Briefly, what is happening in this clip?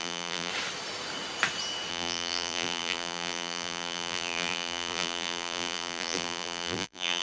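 Forest ambience: insects droning in steady high tones and birds chirping.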